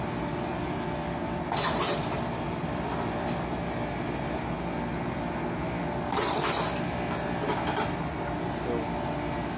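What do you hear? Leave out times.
Gloved Wing Chun straight punches striking a padded hanging heavy bag in short flurries.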